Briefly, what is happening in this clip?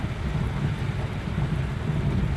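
Heavy rain falling on the windshield and roof of a Toyota 4x4, heard from inside the cabin, over the steady low rumble of the truck driving a dirt road.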